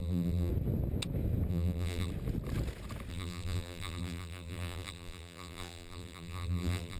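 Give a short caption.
Downhill mountain bike ridden fast over a rocky dirt trail, heard from a helmet camera: wind buffeting the microphone, with tyres crunching over dirt and stones and the bike rattling and knocking over bumps.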